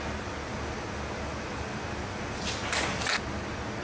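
Snooker balls clicking: a few short knocks about three seconds in, then a sharp, louder double click near the end as the cue tip strikes the cue ball and the cue ball hits a red.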